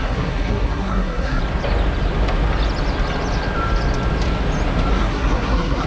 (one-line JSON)
{"title": "Delimara, Marsaxlokk, Malta - Delimara power station hum", "date": "2017-04-05 14:15:00", "description": "above Delimara power station, Delimara / Marsaxlokk, Malta. Hum of the gas power plant, distant Freeport sounds\n(SD702, DPA4060)", "latitude": "35.83", "longitude": "14.56", "altitude": "29", "timezone": "Europe/Malta"}